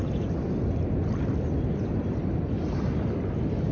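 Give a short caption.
Calm lagoon water lapping gently at a sandy shoreline: small trickling splashes over a steady low rush.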